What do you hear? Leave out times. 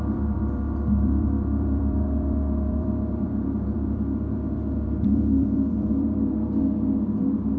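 32-inch Paiste Symphonic gong ringing continuously: a deep sustained hum under many overlapping ringing tones.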